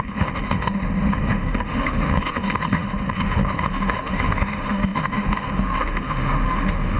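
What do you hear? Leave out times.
Engine of a tube-chassis 4x4 offroad buggy running under load and revving up and down as it crawls over rocks and through mud, heard from a camera mounted on the buggy, with frequent knocks from the chassis.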